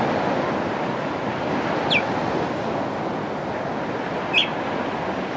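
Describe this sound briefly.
Caribbean Sea surf breaking and washing over a rocky shore.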